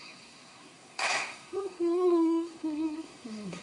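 A sharp click about a second in, then a woman humming a few low notes with her mouth closed, the last one sliding down.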